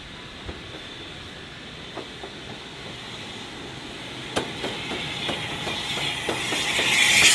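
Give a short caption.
A steam-hauled train moving slowly past, its wheels clicking over rail joints in close pairs.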